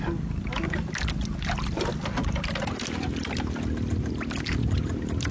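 Longline being hauled by hand into a small outrigger boat: scattered sharp clicks and knocks from the line, hooks and fish against the wooden hull over a steady low rumble of water against the boat.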